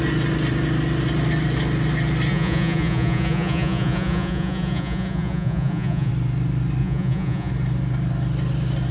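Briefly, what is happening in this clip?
Heavy construction machine's diesel engine running at a steady speed with a constant hum and no change in pitch.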